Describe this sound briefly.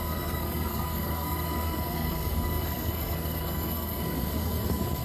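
US Coast Guard helicopter hovering, heard from inside the cabin at the open door: steady loud rotor and engine noise with a constant high whine.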